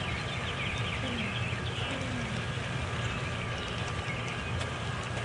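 Outdoor summer ambience: a dense, steady chorus of high chirping with a low rumble underneath, cutting off suddenly just before the end.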